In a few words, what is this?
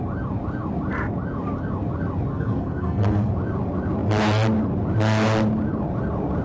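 police siren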